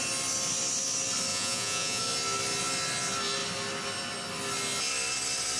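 SawStop table saw ripping a long meranti board lengthwise: a steady motor tone under the hiss of the blade cutting through the wood.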